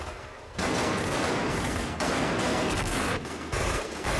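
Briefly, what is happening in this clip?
Sustained rapid gunfire from a film shootout, with volleys of shots overlapping.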